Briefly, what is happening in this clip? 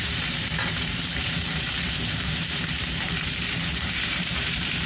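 Kobe beef sizzling steadily on a hot steel teppanyaki griddle. A few light clicks come from the knife and spatula touching the steel.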